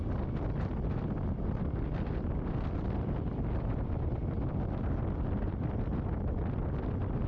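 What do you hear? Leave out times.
Steady wind rush over the microphone of a camera on a moving motorcycle, with a Royal Enfield Meteor 350's single-cylinder engine running evenly underneath at cruising speed.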